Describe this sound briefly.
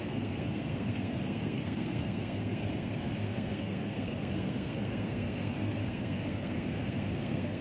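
Rushing water from a waterfall and river, a steady loud noise with no breaks.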